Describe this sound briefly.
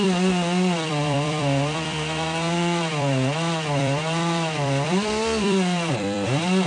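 Two-stroke chainsaw cutting wood at high revs, its engine pitch sagging and recovering as the chain bites.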